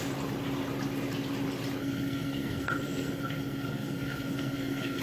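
A steady low hum and faint handling noises, with one sharp click about three seconds in as a small clay moxa cup knocks while it is worked into a cloth bag.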